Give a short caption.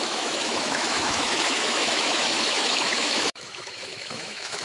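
Shallow stream running over rocks, a steady rushing babble.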